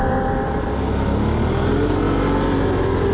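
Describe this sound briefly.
Quad ATV engine running under way.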